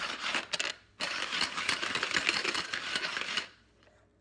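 Casino dice rattling and clicking inside a dice cup as it is swept and spun across a hardwood floor to stack them. There are two spells of rattling, a short one stopping about a second in and a longer one of about two and a half seconds, then it stops.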